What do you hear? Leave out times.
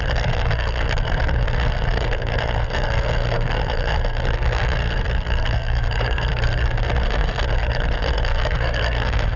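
Minibike engine running steadily under way on a dirt trail, heard from a camera mounted on the bike.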